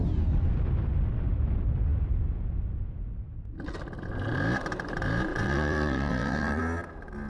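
Small motor scooter engine running, then revving up and down, its pitch rising and falling over the last few seconds.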